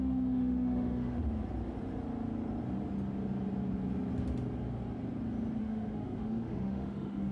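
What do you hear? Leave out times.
Scania K280UB city bus's five-cylinder diesel engine running under way, heard from inside the passenger cabin along with road noise.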